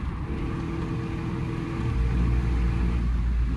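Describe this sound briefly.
Renault Clio Mk2 engine running while the car is driven, with road noise.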